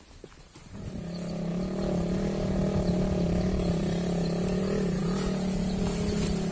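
Motorcycle engine running on a nearby track: a steady engine hum fades in about a second in and grows louder, holding a fairly even pitch.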